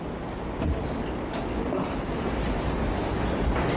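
Steady low rumbling noise picked up by a handheld microphone, with a few faint knocks.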